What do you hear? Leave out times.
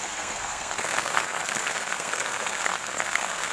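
Steady rain falling on bare dirt ground and on a plastic tarp.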